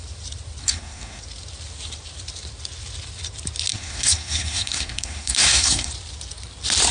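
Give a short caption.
Roselle calyces being snapped off their stems by hand among rustling leaves: a few short, crisp tearing and rustling bursts.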